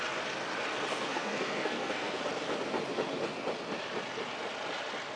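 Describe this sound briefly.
Amtrak passenger train cars rolling past close by: a steady rushing rumble of steel wheels on rail.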